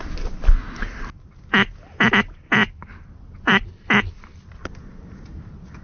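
Duck quacking: five short, loud quacks in two runs, three and then two, each about half a second apart. A low thump comes first.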